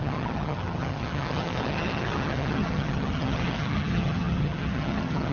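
Steady wind buffeting the microphone, with water rushing past the hulls of a Hobie Getaway beach catamaran under sail.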